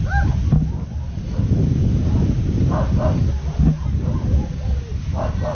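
Strong wind buffeting the microphone, a heavy low rumble throughout, with a few short distant calls over it.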